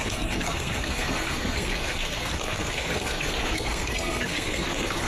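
Steady outdoor water noise, a low even hiss with scattered small ticks.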